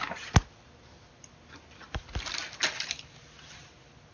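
A few light knocks and brief rustling as cat condo parts are handled on a hardwood floor: one sharp knock about half a second in, then a couple more knocks and a short rustle around two to three seconds in.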